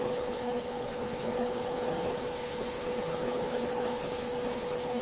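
Steady electrical hum, with nothing else standing out.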